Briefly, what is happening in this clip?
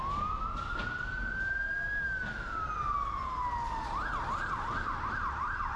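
Emergency vehicle siren sounding over a steady low rumble.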